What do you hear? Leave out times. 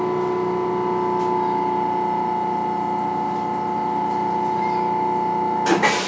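Hiroden 3900-series tram running, heard from inside the car.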